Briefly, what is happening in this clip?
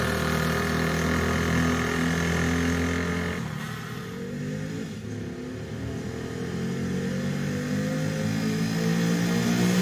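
2007 Redcat 90cc ATV engine revving under load as it is ridden, its pitch rising and falling with the throttle.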